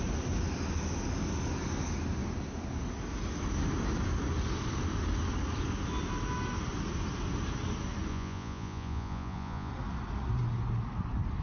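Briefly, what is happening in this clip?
An elevated 6 subway train running on the steel structure, its wheels giving short, high metallic squeals now and then over a steady din of street traffic.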